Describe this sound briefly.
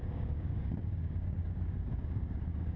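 Motorcycle engines running at low revs during slow group riding: the BMW F800GS's parallel twin close to the microphone, with other motorcycles alongside.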